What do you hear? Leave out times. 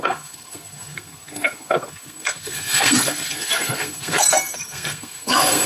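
Steel 4-jaw chuck being worked by hand onto a tight-fitting steel backplate register: scattered faint clicks and knocks with stretches of metal scraping and rubbing.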